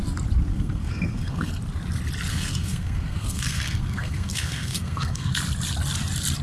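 Shallow river water sloshing and trickling as a man wades through it with a lifted bamboo-framed push net, with a run of short splashes and drips from about two seconds in.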